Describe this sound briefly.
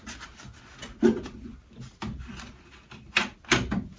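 Scattered plastic clicks, taps and knocks as gloved hands work at a VW T3's round headlight and its plastic grille surround.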